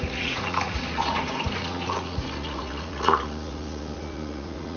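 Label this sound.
pouring coffee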